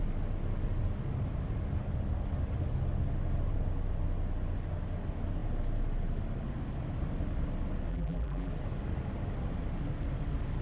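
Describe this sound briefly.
Steady low rumble and hum inside a P865 light rail car, the car's own machinery and running noise filling the cabin.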